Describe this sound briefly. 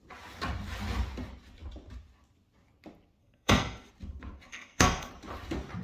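Someone fetching tools.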